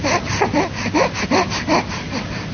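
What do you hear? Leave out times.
Infant making faint, short vocal sounds and breaths.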